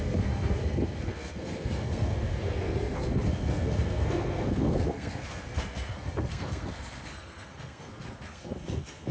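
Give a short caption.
TasRail freight train wagons rolling past at about 30 km/h, a heavy low rumble with wheels clicking over rail joints.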